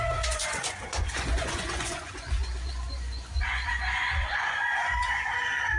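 A rooster crowing: the tail of one crow at the very start, then one long crow starting nearly three and a half seconds in and lasting about two and a half seconds. Low bumps on the microphone sound underneath.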